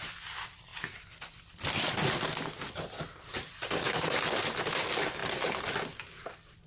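Paper fast-food packaging crinkling and rustling as it is handled. It is light at first, gets louder and denser about one and a half seconds in, and dies away about a second before the end.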